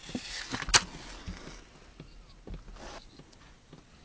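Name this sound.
pouring water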